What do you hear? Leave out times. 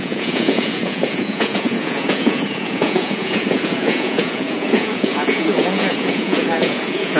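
Amaravati Express passenger train running at speed, heard from an open door of a moving coach: a steady rumble of wheels on the rails with frequent clicks from the rail joints.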